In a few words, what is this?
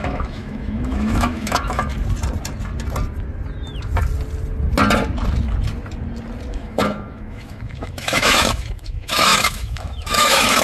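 shovel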